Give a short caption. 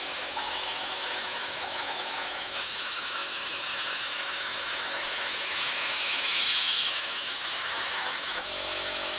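CNC plasma cutter's torch cutting 3 mm steel plate, with a loud, steady hiss of the arc and cutting air.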